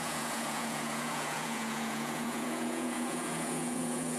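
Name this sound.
diesel train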